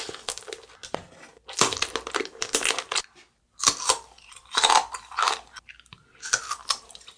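Close-mouthed crunching and chewing of tanghulu: the hard sugar-candy shell on a strawberry and on aloe pieces cracking between the teeth, in several crackly bursts with a short break about three seconds in.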